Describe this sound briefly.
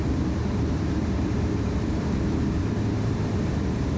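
Ikarus C42 microlight's engine and propeller running steadily in flight, heard inside the open-framed cockpit with airflow noise.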